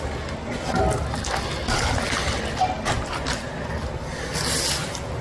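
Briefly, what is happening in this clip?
Bare hand mixing wet kimchi chili paste in a stainless steel bowl and pressing a salted napa cabbage piece into it: soft wet squishing with scattered light clicks and knocks.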